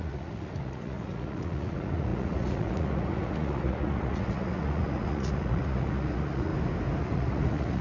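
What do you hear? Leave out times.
Jet airliner's engines in reverse thrust during the landing rollout.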